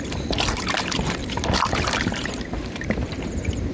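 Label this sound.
water splashing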